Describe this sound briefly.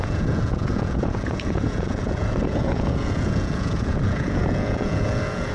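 Fishing boat's engine running steadily, mixed with wind buffeting the microphone and water rushing along the hull.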